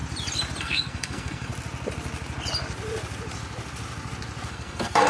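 An engine running steadily in the background with an even, fast pulse, over light clinks and scrapes of a serving ladle against a steel pan and foam takeaway boxes as curry is dished out. A brief voice sounds near the end.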